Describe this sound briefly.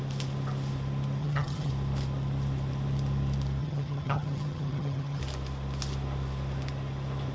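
Jeep Wrangler engine idling steadily, with scattered light metal clinks as a winch line, hook and bumper D-ring shackle are handled.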